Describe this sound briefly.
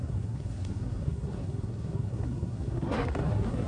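Steady low rumble of wind buffeting the microphone while moving along a dirt forest track.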